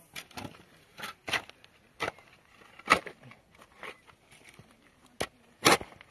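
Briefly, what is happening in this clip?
About a dozen irregular sharp clicks and knocks, like objects being handled and set down.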